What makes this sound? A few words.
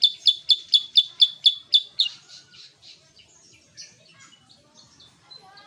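bulbul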